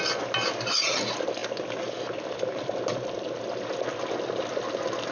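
Metal spoon stirring a thick, simmering curry in a large metal pot, scraping and clinking against the pot, loudest in the first second or so. Beneath it a steady hiss of the curry cooking on the stove, with small clicks of the spoon now and then.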